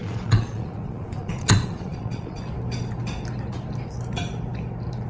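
A few faint clicks of a metal spoon against a bowl, the clearest a little under two seconds in, over a low steady room hum.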